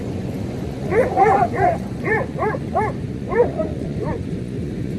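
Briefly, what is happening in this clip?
Steady rush of breaking ocean surf.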